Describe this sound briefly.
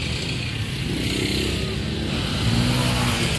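Urban road traffic: car and motorcycle engines running as vehicles pass, with a steady low rumble.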